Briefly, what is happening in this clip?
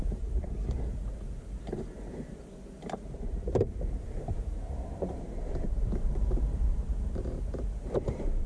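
Hands working the plastic gear-selector surround of an automatic car: the two plastic halves snap together, screws go back in, and the lever is moved, giving repeated clicks and knocks.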